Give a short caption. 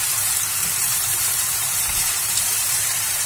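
Vegetable Manchurian balls deep-frying in hot oil in a kadai: a steady sizzle with a few sharp crackles.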